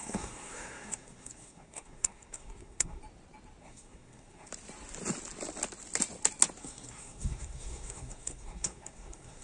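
Sheep moving about the flock: scattered light clicks and knocks, with a few soft low thumps about halfway through and again later.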